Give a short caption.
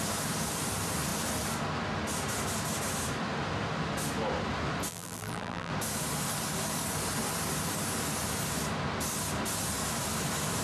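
Compressed-air spray gun hissing as clear coat is sprayed onto a panel.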